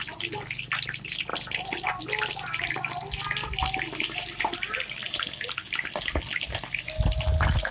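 Hot oil sizzling and crackling in a kadhai as fish deep-fry, a dense, steady crackle of tiny pops. There is a low thump about six and a half seconds in.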